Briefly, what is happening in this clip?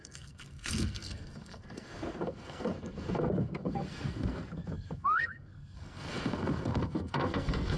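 Knocks, thumps and rattles of fishing gear being handled aboard a plastic fishing kayak.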